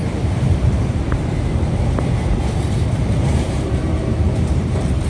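Freight train gondola cars rolling over a steel girder railroad overpass: a steady, heavy low rumble, with two sharp clicks about one and two seconds in.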